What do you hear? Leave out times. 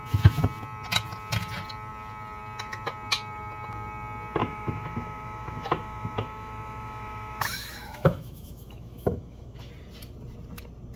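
Small electric mason-jar vacuum sealer's pump motor running with a steady hum, drawing the air out from under the lid to vacuum-seal the jar.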